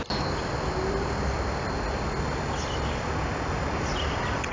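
Steady outdoor background hiss with a few faint bird chirps near the end and a single short click just before it ends.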